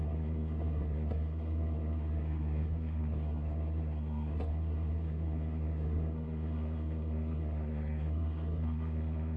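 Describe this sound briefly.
Kioti DK40se tractor's diesel engine running steadily, heard from inside the cab.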